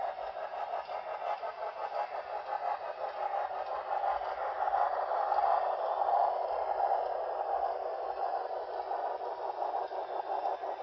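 HO-scale model passenger cars rolling along the track: a steady clattering rumble of metal wheels on rail, loudest about halfway through as the cars pass closest.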